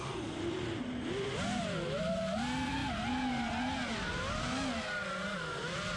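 FPV racing quadcopter's motors and propellers whining, the pitch swooping up and down continually with the throttle; a sharp drop in pitch right at the start as the throttle is cut.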